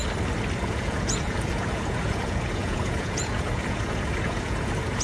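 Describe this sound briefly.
Garden waterfall pouring: a steady rush of falling water.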